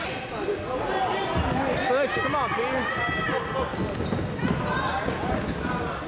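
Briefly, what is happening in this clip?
Live basketball game sound in a gymnasium: a ball bouncing on the court among many short knocks, with indistinct shouts from players and onlookers, all echoing in the hall.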